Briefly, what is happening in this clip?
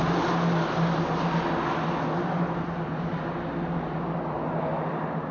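Twin-engine turboprop aircraft running, a steady propeller drone over engine hiss.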